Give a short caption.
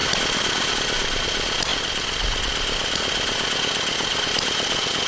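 Cordless drill whining steadily as it spins a Jerry Howell model V-twin petrol engine over, with a fast irregular clatter of the engine trying to fire without catching.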